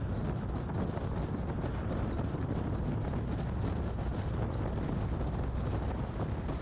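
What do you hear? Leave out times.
Steady wind rush on the microphone of an action camera mounted outside on a moving car's bonnet, a loud, even noise without a clear engine note or separate events.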